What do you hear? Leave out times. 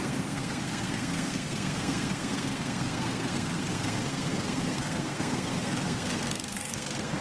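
Go-kart engines running with a steady small-engine drone.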